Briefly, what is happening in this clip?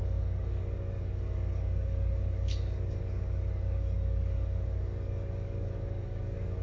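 Steady electric hum and whir of a fan on a soldering bench, with a few faint light ticks from the hand soldering.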